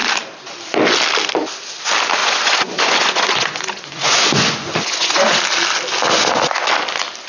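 Plastic grocery bags and food packaging rustling and crinkling in irregular bursts as shopping is unpacked and set down on a counter.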